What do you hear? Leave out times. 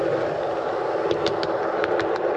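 G scale model train running along its track: a steady mechanical drone of motor and wheels.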